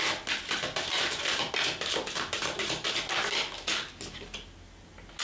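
A deck of tarot cards being shuffled by hand: a rapid run of light card clicks and slaps for about four seconds, then it stops, with one more snap near the end.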